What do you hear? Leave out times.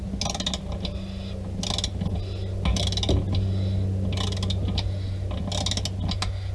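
Short bursts of rapid ratcheting clicks and a few sharper knocks as a small ratcheting torque wrench tightens the 11 mm valve-stem nut of a clamp-in TPMS sensor on an aluminium wheel. A steady low hum runs underneath.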